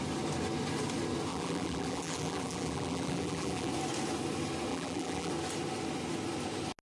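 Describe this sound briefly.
Chicken curry sizzling in a metal kadhai while a metal spatula scrapes and clinks against the pan as it is stirred.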